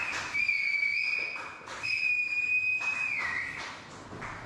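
A person whistling loudly in two long, high held notes, the second sliding down at its end, with a few scattered taps.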